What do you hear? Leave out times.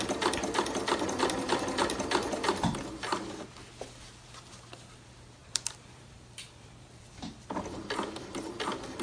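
Janome sewing machine stitching a basting seam along a zipper in two runs of rapid needle strokes.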